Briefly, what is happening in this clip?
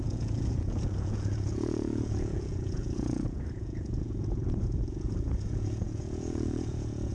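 Pit bike engine running under the rider, its note shifting with the throttle over a rough dirt track.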